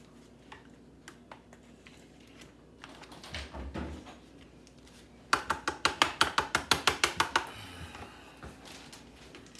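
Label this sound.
utensil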